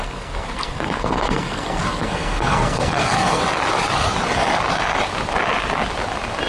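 Strong storm wind gusting through the trees, rustling the leaves and buffeting the microphone, with rain falling. The gusts come unevenly and swell from about two and a half seconds in.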